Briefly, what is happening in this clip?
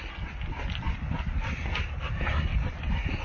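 A dog panting steadily on the lead, over a steady low rumble.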